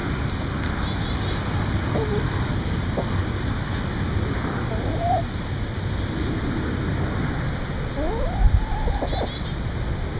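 Backyard hens making short, scattered clucks and low calls as they forage, a few of them about two, five and eight seconds in, over a steady low rumble. A brief thump about eight seconds in is the loudest moment.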